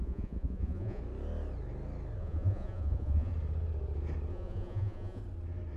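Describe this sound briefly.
KTM 790 Adventure's parallel-twin engine running at low speed on a sandy trail.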